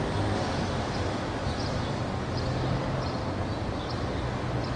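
Outdoor ambience: a steady low rumble and hiss, with faint short high chirps roughly twice a second.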